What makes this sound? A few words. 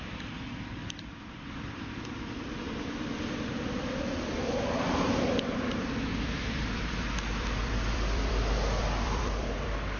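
car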